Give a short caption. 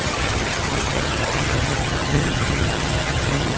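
Heavy rain falling steadily.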